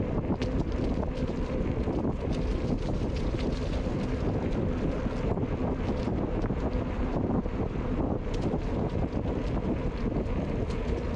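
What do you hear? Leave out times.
Wind buffeting the microphone of a camera on a moving bicycle, a steady rushing noise with a low steady hum underneath and occasional faint ticks.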